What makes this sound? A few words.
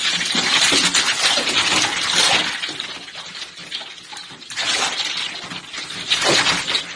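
water splashing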